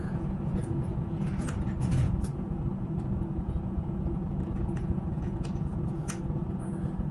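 Low, steady hum of the ferry's engines and machinery heard on board, with a few faint, scattered clicks.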